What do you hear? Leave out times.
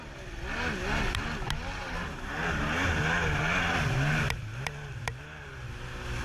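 Stand-up jet ski's two-stroke engine revving up and down in short repeated swells as it rides over the water, with water rushing and spraying. Six sharp knocks stand out.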